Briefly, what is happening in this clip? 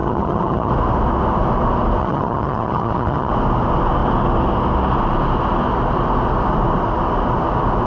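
Steady road noise of a small city car cruising at motorway speed, heard from inside the cabin: tyre and wind rush with a low engine drone underneath.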